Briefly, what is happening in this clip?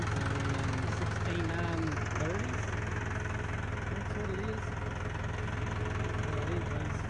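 Massey Ferguson 573 tractor's diesel engine idling steadily with a low, even hum.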